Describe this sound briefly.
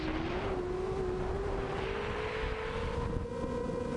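A hexacopter's six Tiger MN1806 2300kv brushless motors spin 5x3 two-blade propellers in a steady whine.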